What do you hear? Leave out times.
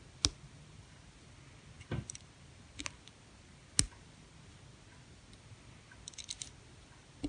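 Plastic LEGO bricks clicking as they are handled and pressed together: scattered sharp clicks.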